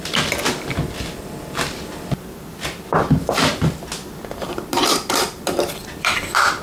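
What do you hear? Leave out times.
Irregular sharp knocks and clinks of kitchen prep on a wooden chopping board: a ceramic bowl set down, a knife cutting celery and garlic against the wood, and a small jar handled.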